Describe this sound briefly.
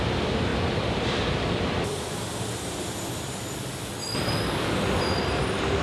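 Dense, steady rumbling noise with a few thin high squeals.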